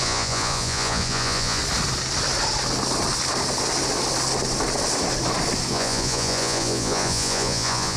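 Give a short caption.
Wind buffeting the microphone and water rushing and spraying under water skis towed at speed behind a motorboat, with a steady low hum underneath.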